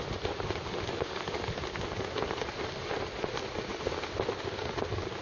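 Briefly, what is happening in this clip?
Steady rushing noise of wind on the microphone, dotted with many short crackles and pops.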